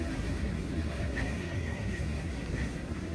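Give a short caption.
Freight cars of a passing mixed train rolling by at steady speed, a continuous low rumble of wheels on rail.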